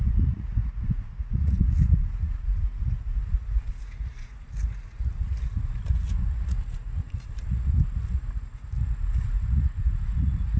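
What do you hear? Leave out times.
Wind buffeting the microphone.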